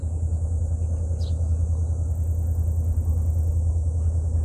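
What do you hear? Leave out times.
A steady high chorus of insects, with a low steady rumble underneath and several short falling chirps from a bird.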